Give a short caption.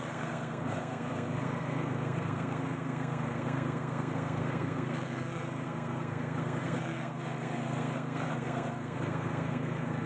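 A 6.5 hp engine drives a grass chopper machine, running steadily and loudly while long grass stalks are fed into its hopper and chopped.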